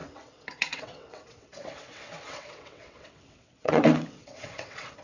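Steel spoon scraping and clinking against a stainless steel bowl as oily mango pickle is scooped out, with a few clicks near the start and one louder scrape about four seconds in.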